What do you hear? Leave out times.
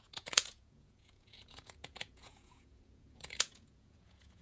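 A thin lattice-pattern paper cut-out being handled, peeled and torn, with rustling and scattered sharp clicks and taps.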